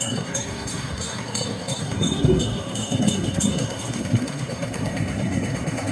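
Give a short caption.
Wind buffeting the microphone: a low, gusty rumble that swells and falls.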